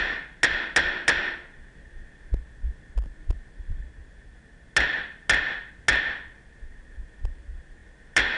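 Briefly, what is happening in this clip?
A 9mm Beretta CX4 Storm carbine firing in quick pairs.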